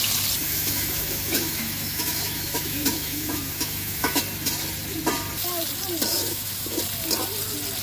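Sliced onions and green chillies sizzling in hot oil in a steel karahi, with the metal spatula scraping and clicking against the pan as they are stirred.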